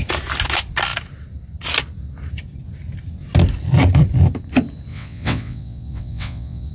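Bug-A-Salt 3.0 salt gun being handled: scattered sharp clicks and knocks, the loudest nearly three and a half seconds in with a few more close after it.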